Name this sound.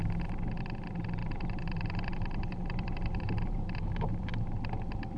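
boat motor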